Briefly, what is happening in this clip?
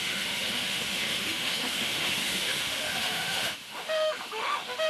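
Chickens clucking in short, repeated calls.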